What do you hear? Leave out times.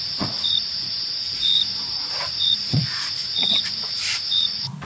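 Crickets chirping.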